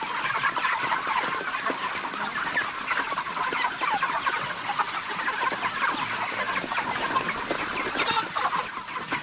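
A dense flock of broiler chickens packed in a shed, making a constant chorus of many overlapping short clucks and cheeps.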